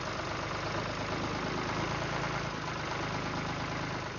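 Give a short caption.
Small motor of a miniature DIY model tractor running steadily with a fast rhythmic pulse.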